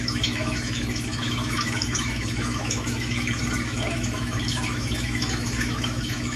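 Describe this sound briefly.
Aquarium water trickling and splashing steadily, as from a running filter whose tank is low on water, over a low steady hum.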